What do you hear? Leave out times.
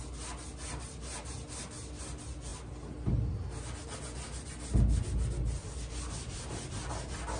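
Red Scotch-Brite abrasive pad scuffed by hand in quick back-and-forth strokes over epoxy primer on a car's door and quarter-panel edge, keying the surface so body filler will stick.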